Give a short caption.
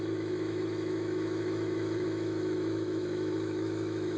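2011 Suzuki GSX-R750 inline-four motorcycle engine idling steadily while warming up after a winter cold start.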